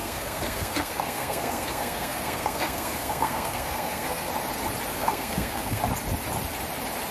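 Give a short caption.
Large hailstones pelting a garden, striking grass, stone paving and a wooden deck. It starts as scattered separate clicks and taps.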